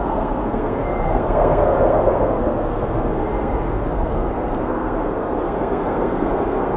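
A van driving on a wet road: steady road and wind noise with a low rumble, and a faint high beep repeating about once a second.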